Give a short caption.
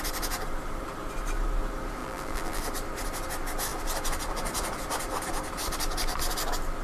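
Bristles of a small paintbrush scratching and dabbing acrylic paint onto paper in runs of short, quick strokes.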